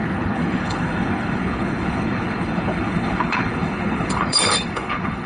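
Sliced green chillies frying in oil in a nonstick pan, a steady low sizzle. A few light clicks break in, and about four seconds in comes a bright, ringing clink of kitchenware.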